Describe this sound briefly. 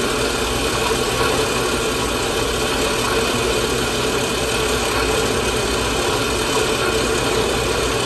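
WEN 4x6 horizontal metal-cutting bandsaw running steadily through a cut in a metal workpiece, its blade wetted by flood coolant.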